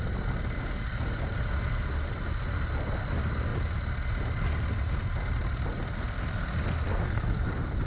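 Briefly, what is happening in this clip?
Motorcycle riding at speed on a dirt road: steady engine drone under heavy wind noise on the microphone.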